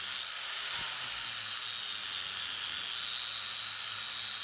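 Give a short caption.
Grinder with a flap wheel grinding the steel bottom of a strut, taking off a little metal so the CV axle clears at full droop. It runs without stopping.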